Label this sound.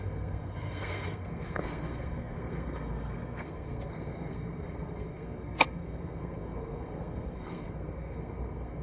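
touchscreen taps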